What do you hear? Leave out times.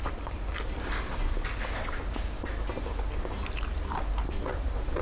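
Close-up eating sounds: a person slurping and chewing spicy instant noodles, with many short wet clicks and crunchy bites, over a steady low hum.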